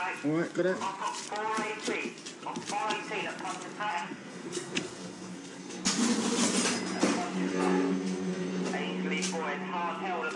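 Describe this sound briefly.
Voices talking throughout, mostly untranscribed chatter.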